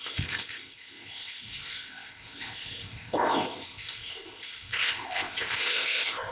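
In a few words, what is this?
boiling water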